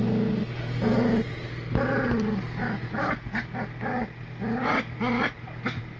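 English springer spaniel puppies whining and yipping: a longer whine at the start, then a quick run of short rising-and-falling cries, about three a second, through the middle. A steady low hum runs underneath.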